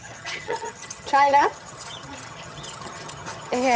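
Speech: a woman's voice calls out "China?" once, about a second in, over faint clicks and knocks; more talk begins near the end.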